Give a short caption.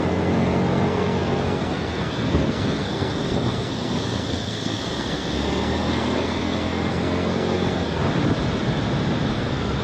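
Motorbike engine running while riding.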